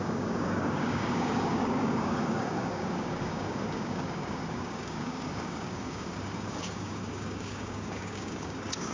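City road traffic: a steady rumble of car and truck engines and tyres, with a brief sharp click about eight and a half seconds in.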